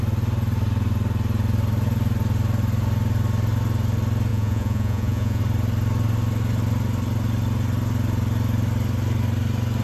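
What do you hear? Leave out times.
ATV (four-wheeler) engine running steadily as it drives along a snowy trail, a continuous low drone.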